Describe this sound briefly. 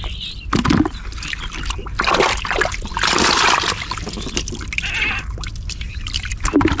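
Hands sloshing and splashing in muddy water in a hole in the ground, in irregular bursts.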